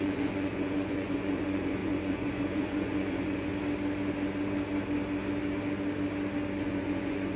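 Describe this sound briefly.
Steady machine hum at one constant pitch over a faint hiss, unchanging throughout.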